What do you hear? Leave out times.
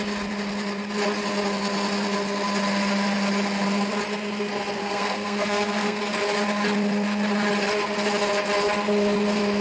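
Handheld orbital sander running steadily against a car door, its motor humming over the hiss of the pad grinding through the paint toward bare metal.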